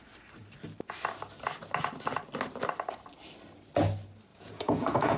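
Plastic food container and lid being handled while rolled oats are emptied out of it: light clicks and rustles, a sharp knock about four seconds in, then a short clatter about a second later.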